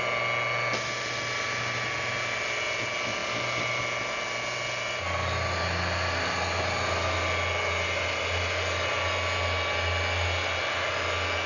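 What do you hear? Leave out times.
Machine polisher running steadily on a painted car hood, compounding out sanding scratches.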